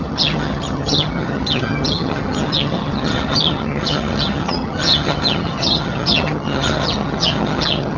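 Birds chirping over and over: short, high notes that drop in pitch, about two a second, over a low steady background rumble.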